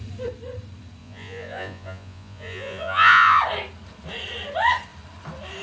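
A woman's frightened screaming and whimpering cries. There are small whimpers at first, then a loud scream about two and a half seconds in that falls in pitch, and a short rising cry about four and a half seconds in, over a steady low hum.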